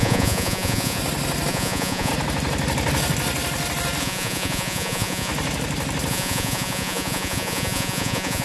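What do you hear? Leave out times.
Home-built bandsaw sawmill running steadily, its blade sawing lengthwise through a dry acacia log: a continuous machine drone with the hiss of the cut, swelling slightly a couple of times.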